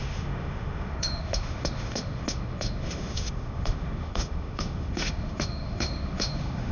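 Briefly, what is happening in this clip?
A mallet driving a metal tent stake into the ground.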